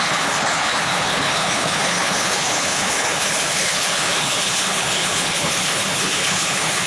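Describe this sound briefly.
Baldwin 2-8-0 Consolidation steam locomotive No. 734 working hard as it approaches and passes.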